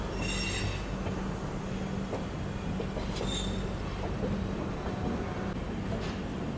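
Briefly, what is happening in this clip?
Passenger train running out through a station yard, heard from an open coach door: a steady low hum under the running noise.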